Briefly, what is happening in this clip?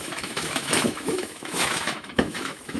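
Wrapping paper being ripped and crumpled off a gift box.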